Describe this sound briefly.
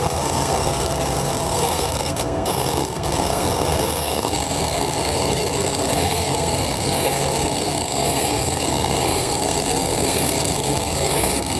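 Stick (shielded metal arc) welding with a 6010 electrode on DC positive.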